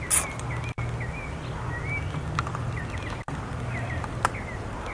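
Small birds chirping in short, repeated high notes over a low steady hum, with one brief sharp knock just under half a second in.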